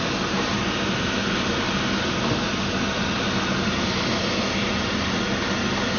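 Vacuum cleaner running steadily on its low setting, a constant rush of air over a low hum, its hose nozzle drawing dust off a loudspeaker's paper cone.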